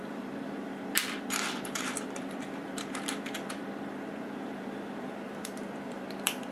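Plastic Lego pieces clicking and rustling as they are handled, with a few short sharp clicks scattered through and soft rustling near the start.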